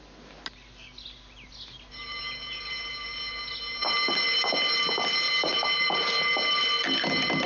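An electric alarm bell rings steadily, starting about one and a half seconds in and jumping much louder about three and a half seconds in. Over it comes a run of sharp metallic clicks and knocks: a cell door being unlocked.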